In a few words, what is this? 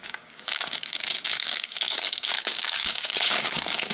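card pack wrapper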